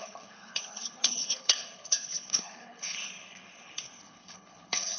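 Spoon stirring wet masala paste into cooked jackfruit pieces for pickle, with a squelching scrape and several sharp clinks of the spoon against the vessel.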